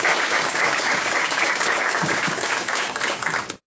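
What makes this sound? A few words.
audience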